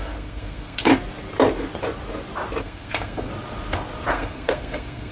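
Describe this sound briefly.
Light clicks and taps of small hard objects being handled on a workbench, about a dozen at irregular intervals over a faint background.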